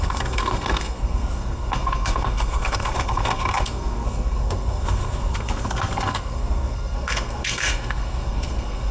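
Small sharp clicks and taps of tools and gloved fingers on a laptop's plastic palmrest and internals during disassembly, coming in irregular clusters over a faint low hum.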